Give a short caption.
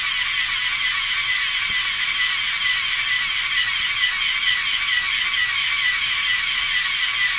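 LEGO Technic pneumatic compressor, four EV3 Large Motors driving eight large pneumatic pumps, running with a steady, fast-pulsing high whir.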